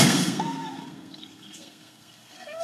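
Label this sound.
samba drums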